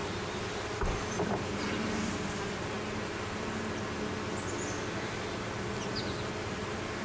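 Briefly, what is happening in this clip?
Honeybee colony buzzing steadily from an open hive box full of bees.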